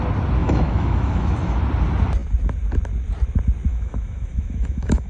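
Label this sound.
car engine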